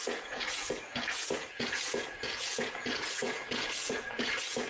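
Hand-pump vacuum oil extractor being pumped in a quick, even rhythm of about two strokes a second, each stroke a short hiss of air with a low knock, drawing vacuum to siphon the last of the engine oil out through a tube.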